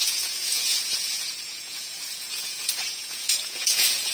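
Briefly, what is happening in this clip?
Leaves and twigs rustling, with scattered light snaps and scrapes over a faint steady high hiss.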